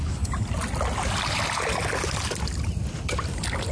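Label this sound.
water splashing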